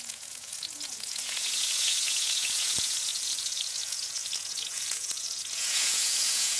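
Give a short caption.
Watermelon pieces deep-frying in hot oil: a steady sizzling crackle that swells louder in a few spells, with a few sharp pops.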